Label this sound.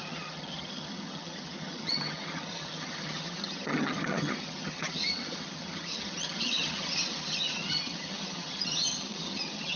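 birds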